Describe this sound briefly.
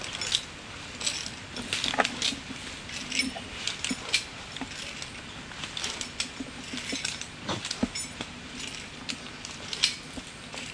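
Metal climbing hardware on a harness and rope clinking irregularly, a scatter of short light clicks while a climber ascends the rope.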